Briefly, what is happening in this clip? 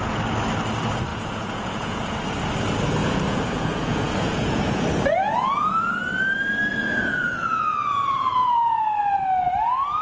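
A fire engine's diesel running as it pulls out.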